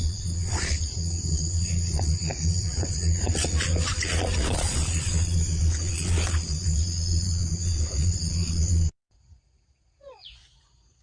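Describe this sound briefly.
Steady high-pitched insect chorus over a low rumble, with leaves rustling and snapping as the camera pushes through undergrowth.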